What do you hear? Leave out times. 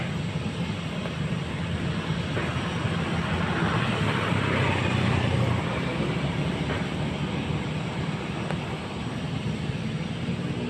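Cessna Grand Caravan's single PT6A turboprop running at low power as the plane taxis, a steady hum under a noisy rush.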